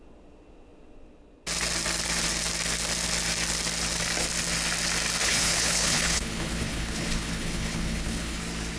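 Food sizzling in hot oil in a frying pan, starting suddenly about one and a half seconds in, with a steady low hum beneath. The hiss eases somewhat about two-thirds of the way through.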